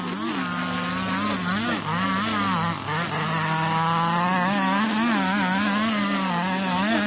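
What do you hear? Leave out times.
Gas string trimmer engine running at high speed, its pitch wavering up and down as the line cuts through tall grass.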